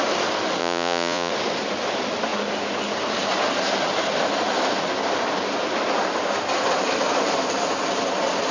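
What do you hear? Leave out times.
NS Sprinter (SGMm) electric multiple unit rumbling past along the platform, its wheels clicking over rail joints.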